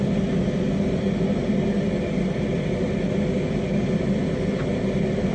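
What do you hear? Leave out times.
Lampworking bench torch flame burning with a steady low rumble.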